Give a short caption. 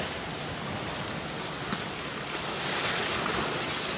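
Storm waves churning and washing against a seawall, with wind on the microphone.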